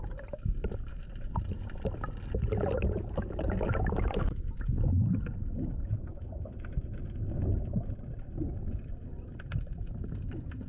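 Underwater camera audio on a reef: muffled water movement and gurgling, with many small scattered clicks and crackles.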